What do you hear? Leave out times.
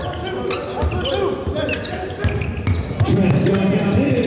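A basketball bouncing on a gym floor amid the voices of players and spectators echoing in a large gym.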